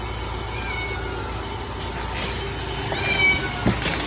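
A house cat meowing faintly a couple of times.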